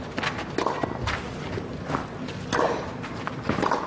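Tennis rally on a clay court: a handful of sharp racket-on-ball strikes and bounces a second or two apart, with the players' footsteps scuffing on the clay between them.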